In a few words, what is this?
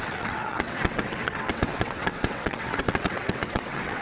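firecrackers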